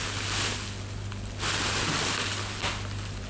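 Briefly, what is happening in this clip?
Bubble wrap and packing plastic rustling and crinkling as a taped parcel is pulled open by hand. The rustling comes and goes, with a few sharp clicks, over a faint steady hum.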